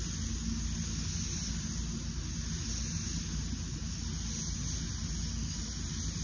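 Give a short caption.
Steady rumble of the paint booth's air fans, with a SATA Jet 5000 RP spray gun (1.3 mm nozzle) hissing as it sprays paint.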